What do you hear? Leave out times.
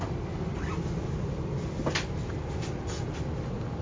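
Steady low rumble of an airliner cabin, with a few sharp clicks.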